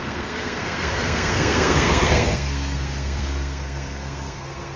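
Traffic on a wet road: a truck comes closer and passes, its tyre hiss and engine noise swelling to a peak about two seconds in. After an abrupt change, a bus engine runs steadily with an even low drone.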